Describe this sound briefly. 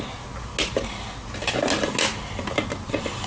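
Shiny hard toy elephant figures clicking and knocking against each other and the wooden floor as they are set down and nudged into a ring by hand. About a dozen scattered sharp taps with quiet between them.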